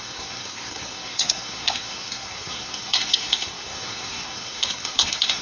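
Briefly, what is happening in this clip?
Keystrokes on a computer keyboard, faint: three short bursts of a few taps each, with near silence between them.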